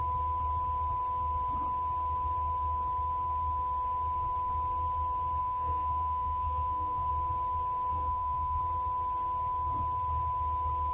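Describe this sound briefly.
A steady pure test tone held without a break, over a low hum.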